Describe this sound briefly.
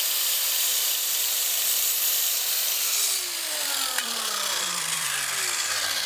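Silverline chop saw (mitre saw) cutting through an oak offcut with a loud, steady noise.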